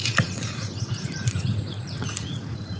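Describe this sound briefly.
A kitchen knife chopping through a red bell pepper onto a wooden cutting board.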